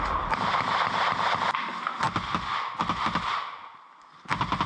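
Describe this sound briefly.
Automatic rifle fire at close range, shot into a dugout in several rapid bursts.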